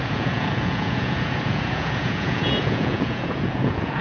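Busy city road traffic heard while moving through it: motorcycle and auto-rickshaw engines running steadily amid road noise, with a brief high-pitched tone about two-thirds of the way through.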